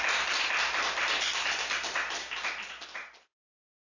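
Applause with the separate hand claps distinct, growing fainter and then cutting off abruptly a little over three seconds in.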